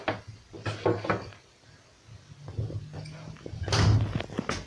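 Light knocks and clatter of a small wooden toy bridge against a bathtub as a hamster climbs over it: a few scattered knocks, then the loudest clunks about four seconds in.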